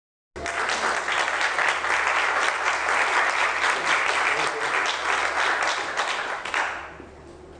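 Audience applauding, starting abruptly about half a second in and dying away about seven seconds in to a faint room hum.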